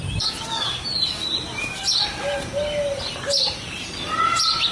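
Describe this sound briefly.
Birds chirping and calling over and over.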